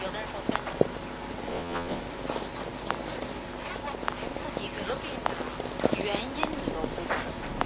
I.S.T/VLF and sw radio shooting star night in Fiac
field recording of Very low frequency mix with sw radio during the perseides night, the night of shooting star.
12 August 2009, 22:00